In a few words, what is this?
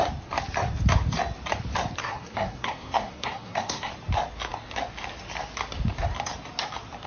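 horse hooves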